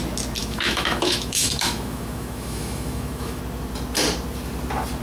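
Hard baby toys clacking and knocking as a baby handles them. There is a quick run of clacks in the first two seconds, one sharper knock about four seconds in, and a couple of lighter taps near the end.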